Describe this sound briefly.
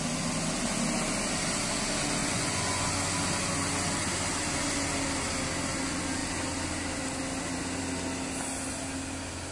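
Ashok Leyland lorry's diesel engine running as the truck rounds a hairpin bend, growing louder as it comes close and passes.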